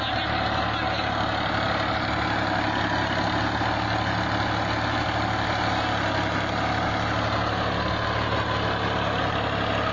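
Fiat 480 tractor's three-cylinder diesel engine running steadily under load as it tows a spiked roller harrow through loose soil.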